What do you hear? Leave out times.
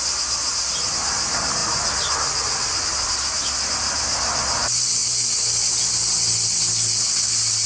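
Cicadas droning in a steady, high-pitched summer chorus.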